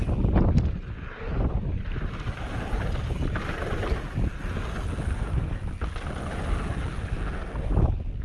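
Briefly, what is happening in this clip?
Wind buffeting the microphone of a helmet camera on a mountain bike riding fast down a dirt trail, with steady tyre rumble that surges and dips and a few short knocks over bumps.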